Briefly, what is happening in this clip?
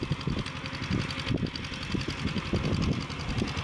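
CC 201 diesel-electric locomotive hauling a passenger train away from the station, its engine running under load with a steady hiss and many irregular low thumps.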